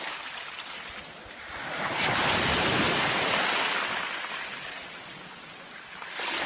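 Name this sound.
ocean waves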